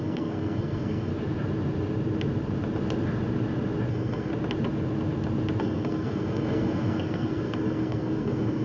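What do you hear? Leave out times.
Steady low drone of a car ferry under way: engine and hull rumble with a constant hum over a wash of sea noise.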